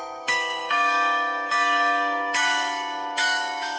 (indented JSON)
{
  "title": "Pl. Max Lejeune, Abbeville, France - Carillon de la mairie d'Abbeville",
  "date": "2020-07-01 14:00:00",
  "description": "Abbeville (Somme)\nCarillon de l'Hôtel de ville\nRitournelles automatisées",
  "latitude": "50.11",
  "longitude": "1.83",
  "altitude": "9",
  "timezone": "Europe/Paris"
}